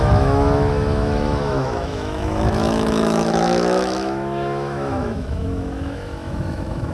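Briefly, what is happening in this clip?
Propeller and motor of a radio-controlled 3D aerobatic model plane in flight, the buzz rising and falling in pitch again and again as the throttle changes and the plane swoops past.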